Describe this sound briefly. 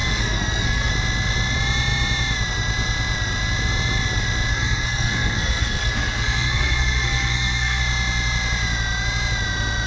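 Lama V4 RC helicopter's electric motors and rotors, heard from on board, whining steadily with a slightly wavering pitch over a low buzz.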